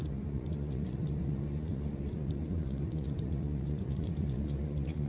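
Airbus A320-family airliner's cabin noise on descent with flaps extended: a steady low rumble of engines and airflow heard from a window seat over the wing, with faint scattered ticks.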